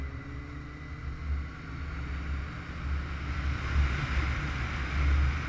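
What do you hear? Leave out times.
Honda CBR919RR inline-four engine heard from onboard as the bike pulls away and accelerates, its pitch rising in several steps as it goes up through the gears.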